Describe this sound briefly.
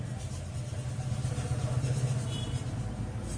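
An engine running steadily in the background.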